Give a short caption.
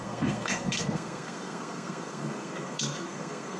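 Metal clinks and scrapes of a screwdriver prying at the chrome trim plate of a Delta shower valve.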